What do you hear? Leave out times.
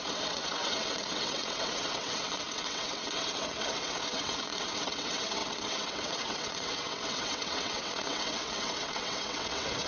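Robotic pulsed gas metal arc welding (pulsed MIG): the arc makes a steady hiss with fine crackle, unbroken throughout.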